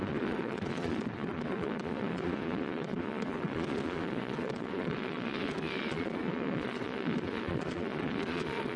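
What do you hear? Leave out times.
Fireworks going off without a break.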